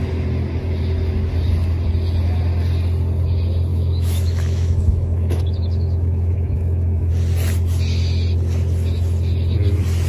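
A steady low rumble with a hum in it, like a motor or engine running, with a few faint ticks around the middle.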